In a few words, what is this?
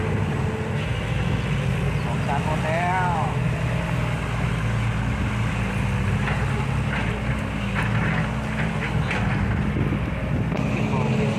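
truck engine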